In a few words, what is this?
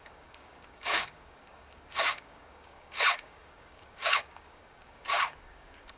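file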